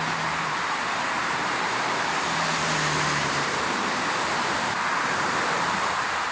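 Steady distant rushing of a twin-engine Airbus narrow-body airliner's jet engines as it turns onto the runway and lines up, with a low hum that swells in twice.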